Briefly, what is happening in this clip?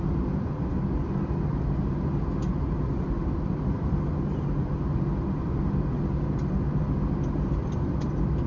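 Airliner cabin noise heard from a window seat of an Airbus A321: its CFM56 engines and airframe make a steady, even rumble.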